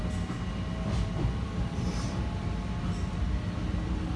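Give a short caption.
Metro-North commuter train running, heard from inside the passenger car.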